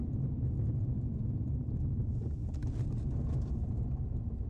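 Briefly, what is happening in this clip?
Cabin noise of an Alfa Romeo 159 1.9 JTDm four-cylinder turbodiesel driven hard through bends: a loud, steady low drone of engine and road, with frequent light clicks and rattles over it.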